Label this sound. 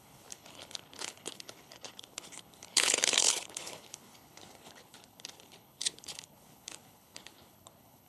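plastic bag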